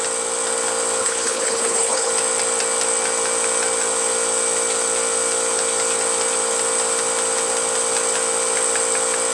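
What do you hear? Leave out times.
Brute Briggs & Stratton 10-gallon air compressor running steadily, holding a steady hum as it pumps the tank up to about 130 psi without cutting out; the owner suspects the pressure switch or check valve. Light taps of a screwdriver handle on the pressure gauge sound faintly under it.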